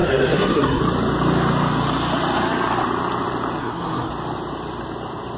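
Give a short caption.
Outdoor ambience with a steady high hiss.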